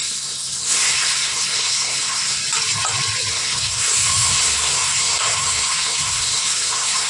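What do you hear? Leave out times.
Minced meat sizzling as it fries in oil in an open pressure cooker, with occasional clicks and scrapes of a wooden spatula.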